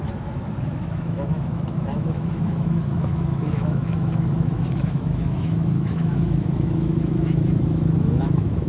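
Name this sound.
engine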